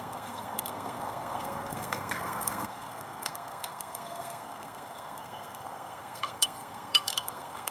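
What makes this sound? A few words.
campfire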